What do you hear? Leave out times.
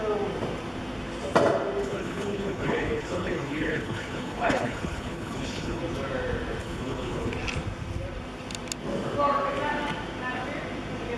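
Indistinct voices of several people talking.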